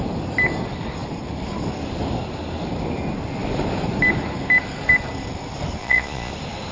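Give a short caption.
Wind buffeting the microphone over the faint running of electric 1/8-scale off-road RC buggies on the track.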